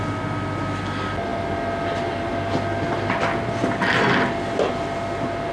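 Workshop room tone: a steady electrical hum with a faint high whine, one thin tone of which comes in about one and a half seconds in. Brief shuffling and handling noises follow in the second half, with a single sharp click near the end.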